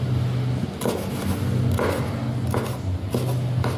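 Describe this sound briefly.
Kitchen knife chopping a red bell pepper on a wooden cutting board.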